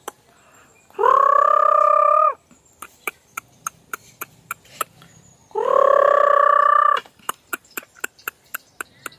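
Hens pecking grain off concrete: quick runs of sharp taps. Twice, a loud, long call of steady pitch, each about a second and a half, sounds over them a few seconds apart.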